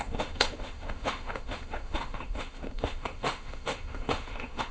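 A person chewing a mouthful of crisp battered fried chicken coated in sweet-spicy yangnyeom sauce, with irregular crunches a few times a second, picked up close by a clip-on microphone.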